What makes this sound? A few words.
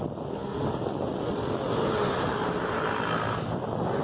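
wind noise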